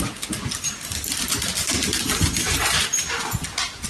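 Dogs moving about on a hardwood floor: irregular clicking of claws and scuffing of paws.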